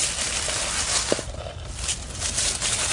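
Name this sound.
leaf litter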